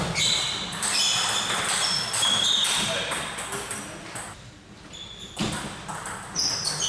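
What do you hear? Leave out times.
Table tennis rallies in a large hall: the plastic ball clicking and pinging off bats and table in quick runs, with short pauses between points.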